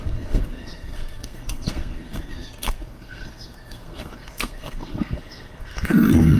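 Close-miked eating sounds: chewing and wet mouth clicks as noodles, bread and broth are eaten, then one louder, breathy mouth noise lasting about half a second, about six seconds in.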